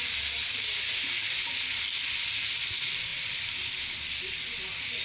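Tomatoes and green chillies sizzling steadily in hot oil with fried onion and ginger-garlic paste in a wok, stirred with a wooden spoon. A few sharp clicks near the end.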